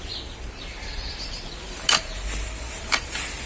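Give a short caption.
Mattock blade digging into a compost heap, with a few sharp knocks.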